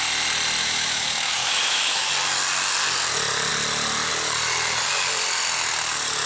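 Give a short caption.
Dewalt Atomic DCS369 20-volt brushless compact reciprocating saw running at a steady level, its stock blade cutting through a tree branch.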